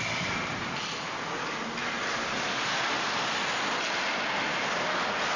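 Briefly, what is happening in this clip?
Ice hockey game noise: a steady scraping wash of skates on the ice and play along the boards.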